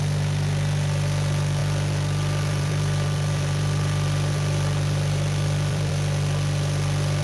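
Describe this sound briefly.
The 520-SC Snow Chucker's engine running at a steady speed as it drives, heard from inside the cab: a loud, even drone with a strong low hum that barely changes.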